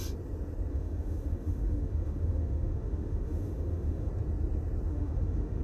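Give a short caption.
Cabin noise of a Skoda Octavia 2.0 TSI driven slowly on snow on studded Nokian Hakkapeliitta 10 tyres: a steady low rumble from engine and road, without the stud hum heard on asphalt.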